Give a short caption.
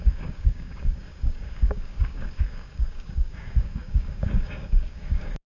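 Mountain bike rolling over a rough forest trail, heard through a GoPro.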